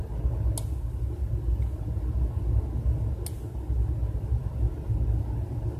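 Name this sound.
computer mouse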